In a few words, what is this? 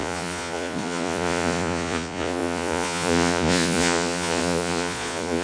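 water splashing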